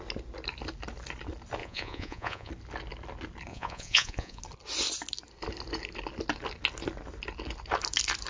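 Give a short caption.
Close-up chewing and biting of thin-crust pizza.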